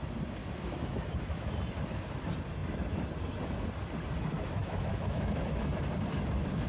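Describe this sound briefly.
A Union Pacific freight train passing close by.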